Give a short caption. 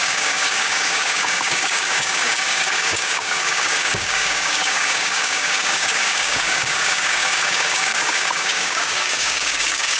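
Starch-coated chicken breast pieces deep-frying in 170 °C oil in a pan, a steady sizzle, with a few scattered knife taps on a cutting board.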